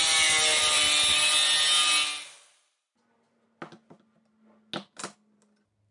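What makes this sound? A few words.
angle grinder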